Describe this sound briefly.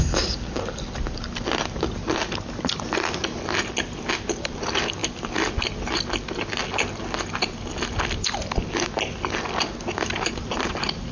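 Close-up chewing of a mouthful of fresh raw vegetable salad (shredded cabbage, carrot, bell pepper): crisp crunches and wet mouth clicks in an irregular run.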